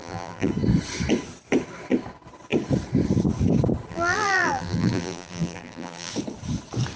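Shoes and hands knocking on a hollow plastic playground slide as a toddler climbs up it: soft, irregular thuds. About four and a half seconds in, a voice calls "wow" twice.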